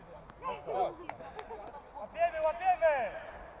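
Players' voices on the pitch: short shouts about a second in and a longer raised call from about two and a half seconds in, fainter than the commentary.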